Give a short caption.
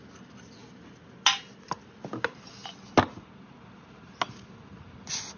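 Metal hand tools and the rusty steel body of an old hand pump being handled on a plywood board: a handful of separate knocks and clinks.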